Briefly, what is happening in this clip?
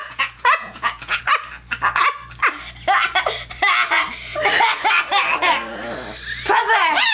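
A small dog vocalising in a rapid string of short yips and whines, the warbling 'talking' sounds of a vocal dog.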